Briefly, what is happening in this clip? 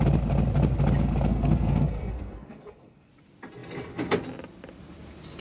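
Harley-Davidson Road Glide's Milwaukee-Eight V-twin, fitted with a Fueling Reaper 465 cam, idling through a Khrome Werks Dominator 2-into-1 exhaust.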